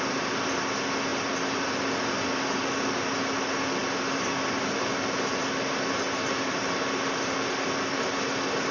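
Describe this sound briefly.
Metal lathe running and taking a roughing cut of 50 thousandths a side on a jack screw: a steady machine drone with a constant hum.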